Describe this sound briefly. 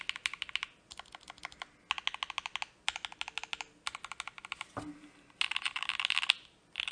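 Keys on a custom KBDFans D60 HHKB mechanical keyboard (C3 Equalz Tangerine linear switches, FR4 plate, GMK Laser keycaps) are pressed in quick runs of rapid clicking.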